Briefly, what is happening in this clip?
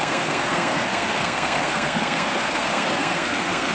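Small rocky stream rushing steadily over boulders, an even, unbroken rush of running water.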